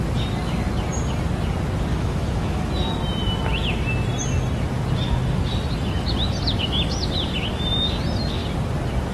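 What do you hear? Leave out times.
Outdoor ambience: small birds chirping and singing on and off, over a steady low background rumble.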